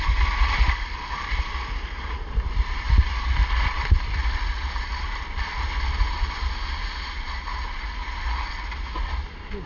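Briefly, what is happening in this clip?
Hiss and scrape of gear sliding fast over firm, crusted snow on a downhill run, with wind rumbling on the microphone.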